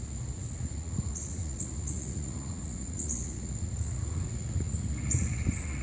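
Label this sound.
insect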